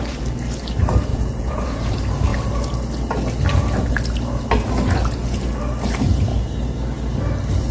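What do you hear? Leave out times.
Cubes of pork belly adobo frying faintly in their own rendered fat in a non-stick pan, with a wooden spatula now and then stirring and scraping against the pan in small clicks; the pork is being fried on to render out its oil.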